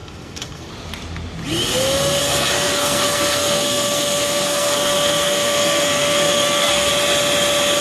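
Mayaka wet-and-dry vacuum cleaner switched on about one and a half seconds in. Its motor spins up to a steady high whine with rushing air and runs at its top speed setting, then is switched off near the end and winds down with falling pitch.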